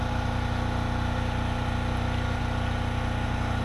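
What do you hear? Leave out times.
An engine idling, a constant low drone with no change in speed.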